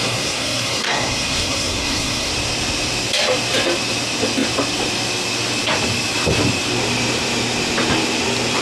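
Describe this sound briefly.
Hand dumpling-making at a steel filling tray and aluminium steamer.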